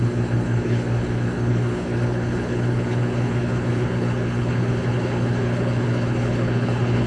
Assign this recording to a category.
Sound effects > Objects / House appliances